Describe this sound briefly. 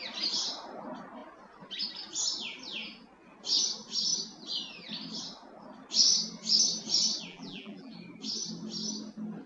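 Small birds chirping and twittering, many short high calls in quick, irregular runs.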